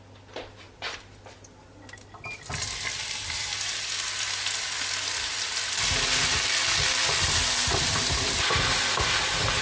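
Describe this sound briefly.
Chopped onions sizzling in hot fat in a stainless steel pot over medium heat, stirred with a wooden spoon that scrapes and knocks against the pot.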